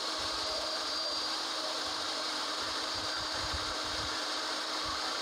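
Corded hammer drill running at full speed, a small bit drilling through eighth-inch steel angle iron. The motor gives a steady whine that is faint and unchanging.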